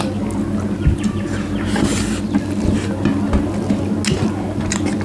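Fingers mixing and squeezing rice on steel plates during a meal: scattered soft squishes and light clicks against the metal, over a steady low hum.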